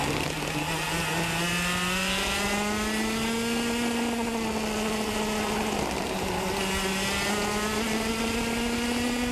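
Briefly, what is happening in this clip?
125cc two-stroke racing kart engine at full race pace.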